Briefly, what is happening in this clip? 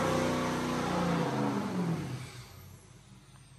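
Ford Super Duty pickup doing a burnout.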